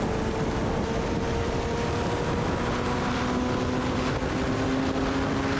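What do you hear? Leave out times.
Kawasaki Ninja ZX-10R's inline-four engine running on the move under heavy wind rush on the microphone.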